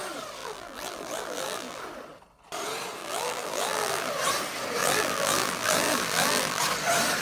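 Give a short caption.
Traxxas X-Maxx 8S RC monster truck's 1200 kV Velineon brushless motor and drivetrain whining, swooping up and down in pitch with the throttle as the truck drifts on ice.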